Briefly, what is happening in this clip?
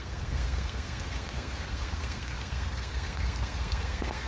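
Heavy rain falling steadily.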